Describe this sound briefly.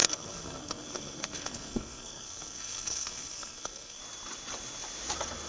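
Steady hiss of a dashcam microphone inside a moving vehicle, with a faint steady high whine.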